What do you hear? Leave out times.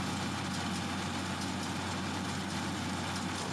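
IHC 1246 tractor's six-cylinder diesel engine running steadily under load while driving a Claas Rollant 46 round baler in hay.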